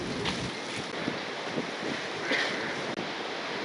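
Steady outdoor noise of wind on the microphone and sea surf, with a few faint brief sounds over it.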